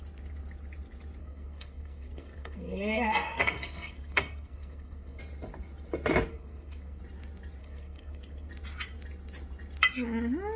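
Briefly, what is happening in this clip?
Spoons knocking and scraping against a ceramic plate and a stew pot while stew is served over rice: a few scattered sharp clinks.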